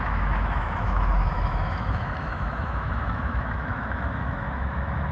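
Steady road traffic noise from a slow queue of cars and vans creeping forward, with a low engine rumble underneath; it swells slightly about a second in.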